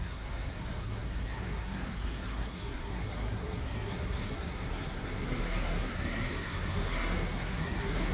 南寮市場, Hsinchu City - small traditional market
small traditional market, vendors peddling, housewives bargaining, and girls gossiping